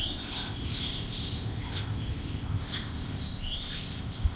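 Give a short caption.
Small birds chirping.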